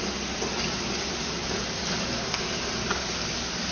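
Water hissing steadily as it sprays in a fine jet from a crack in a grey polybutylene pipe inside an opened wall: a pressurised leak from the cracked pipe.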